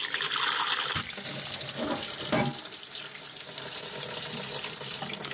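Kitchen sink sprayer hissing as water sprays and splashes into the open plastic compartments of a single-serve coffee maker, flushing it clean. A sharp knock is heard nearly halfway through, and the spray stops near the end.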